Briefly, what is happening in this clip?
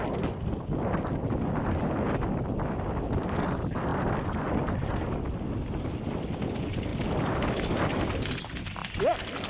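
Wind rushing over a helmet-mounted action camera's microphone during a fast mountain-bike descent of a rocky trail. Constant rattle and knocks run through it from the 2017 Scott Gambler 720 downhill bike's tyres striking rocks and its frame and drivetrain chattering.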